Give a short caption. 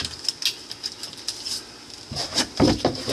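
Light clicks and clatter of a two-inch discharge hose being coupled onto a camlock fitting by hand.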